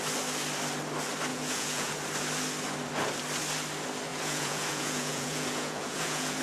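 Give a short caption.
A small boat's motor running steadily under way, a constant hum, with wind rushing over the microphone and water noise from the moving hull.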